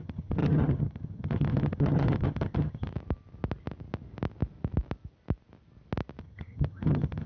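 Phone microphone handling noise: irregular thumps, knocks and rubbing as the handheld phone is moved about, dull and low.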